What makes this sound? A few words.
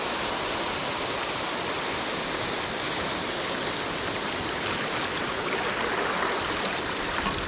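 river water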